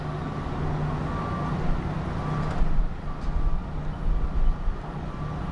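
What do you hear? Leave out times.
A heavy diesel engine runs steadily, most likely the mobile crane's engine powering the hoist as it lowers a helicopter main rotor blade.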